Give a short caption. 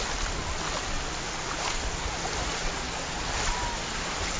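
Gentle surf.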